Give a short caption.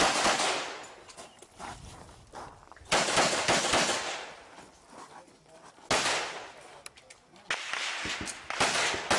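Semi-automatic pistol fired in fast strings of shots during a practical-shooting stage.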